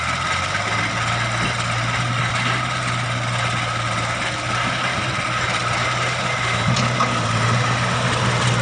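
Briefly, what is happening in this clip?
JCB backhoe loader's diesel engine running under load while the front bucket pushes and levels the ground, its engine speed stepping up and down.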